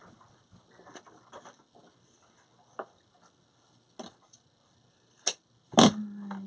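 Sparse light clicks and taps from craft materials being handled, about seven across the stretch, the loudest about five and six seconds in. A short, low, steady hum follows the last tap.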